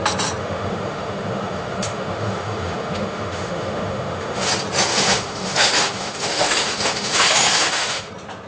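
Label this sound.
dishes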